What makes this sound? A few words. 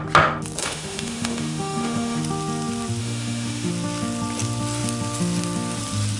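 frying pan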